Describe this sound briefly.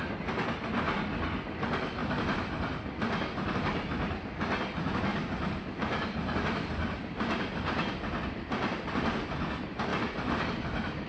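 A CSX diesel freight train's horn sounds two long blasts.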